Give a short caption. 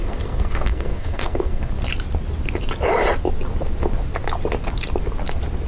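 A person chewing mouthfuls of duck egg curry and rice: a steady run of wet mouth clicks and smacks, with a few louder ones.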